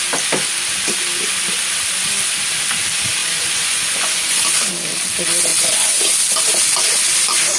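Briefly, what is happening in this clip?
Metal spatula stirring and scraping sliced vegetables in a wok while they sizzle, with repeated clicks of the spatula against the pan.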